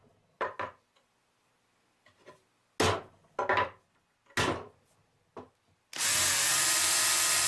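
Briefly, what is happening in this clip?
Several sharp taps.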